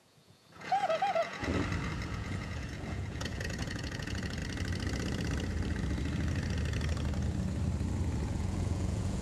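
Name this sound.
motorcycle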